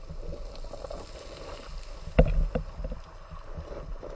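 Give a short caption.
Muffled underwater sound picked up by a camera in a waterproof housing on a speargun: steady water noise and low rumble as the diver swims.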